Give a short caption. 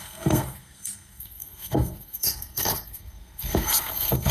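Hands mixing and kneading sticky brioche dough in a glass bowl: irregular soft wet slaps and squishes, with the dough and hands knocking against the glass.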